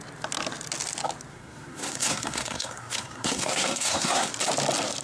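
Footsteps crunching and scuffing on bare, gritty rock close to the microphone, irregular and loudest in the second half.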